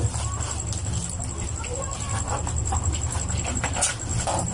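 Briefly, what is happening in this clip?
Plastic parcel wrapping crinkling and crackling as it is pulled and torn open, in irregular sharp crackles.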